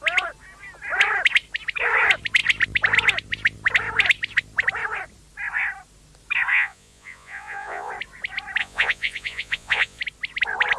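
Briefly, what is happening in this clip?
Quail calling over and over: many short, sharp calls in quick irregular runs.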